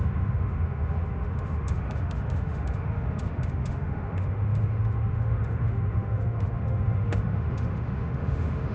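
Steady low rumble of wind blowing into the van, with a few faint ticks scattered over it.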